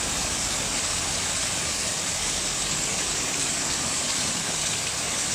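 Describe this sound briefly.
Small waterfall cascading down a rock face and spilling over a concrete weir into a pool: a steady rush of falling water.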